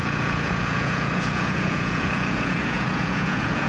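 Engine of a small vehicle running steadily while driving, heard from on board with road and wind noise; a steady, even hum.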